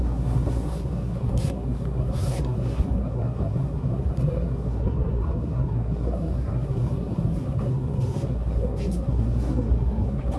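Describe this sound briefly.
Busy shop ambience: a steady low hum with faint distant voices and occasional light clicks and knocks.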